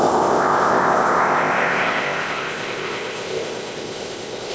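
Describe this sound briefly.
Ocean surf.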